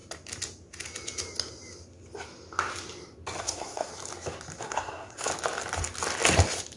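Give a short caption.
Plastic packaging crinkling and rustling as it is handled and pulled off a product, in irregular bursts, with three short, sharp, louder noises.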